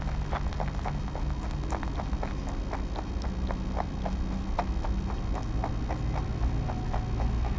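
Rabbit chewing a crisp chip close to the microphone: steady, rhythmic crunching, about three to four crunches a second.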